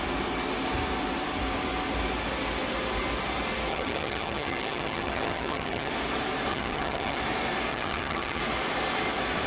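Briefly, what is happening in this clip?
Several robot vacuum cleaners running at once on a hard floor, a steady whir of suction motors and brushes.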